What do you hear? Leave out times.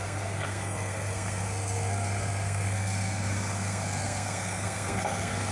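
Crawler excavator's diesel engine running steadily under work, with a few sharp metallic clanks as it turns and moves.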